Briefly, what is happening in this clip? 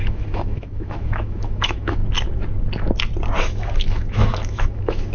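Close-miked eating of braised meat on the bone.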